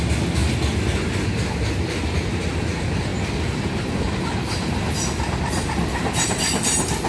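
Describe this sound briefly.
Freight cars of a mixed freight train rolling past at close range: a steady rumble of steel wheels on rail with quick clickety-clack over the rail joints.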